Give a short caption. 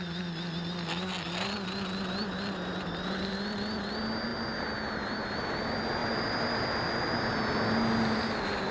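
X550AIOP quadcopter's electric motors and propellers buzzing in flight, heard from the keychain camera on board.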